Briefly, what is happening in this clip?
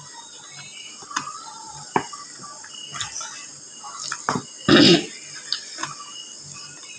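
A woman eating curry and rice with her fingers: small scattered mouth and finger sounds.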